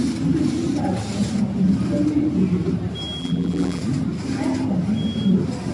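A KSC093A-18G computerized flat knitting machine running, its carriage whirring back and forth over the needle bed, mixed into the chatter of a crowded exhibition hall. A short high beep sounds twice, about two seconds apart.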